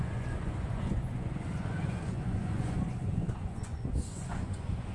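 Small motorcycle engine running steadily while riding, with a low wind rumble on the microphone and a few brief rattles near the end.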